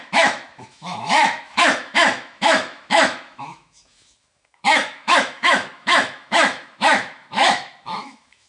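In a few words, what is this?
dog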